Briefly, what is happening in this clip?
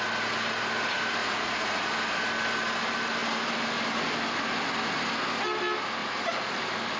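Heavy snow-removal machinery running steadily: the diesel engines of a rotary snowplow on a wheel loader, throwing snow from its chute into a dump truck, and of a Caterpillar wheel loader working alongside.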